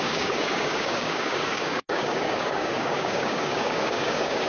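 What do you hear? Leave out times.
Steady hiss of whole fish frying in bubbling oil in a pan over a wood fire, blended with running stream water, with scattered small pops. The hiss is broken by four very brief silences.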